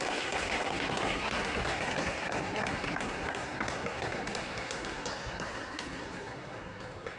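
Spectators applauding: many hands clapping at once, loud at first and then thinning out and dying away over several seconds.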